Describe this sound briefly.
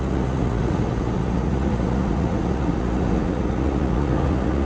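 Kenworth road-train prime mover's diesel engine accelerating.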